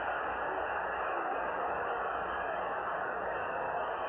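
Steady hubbub of a huge stadium crowd, heard through old band-limited television sound.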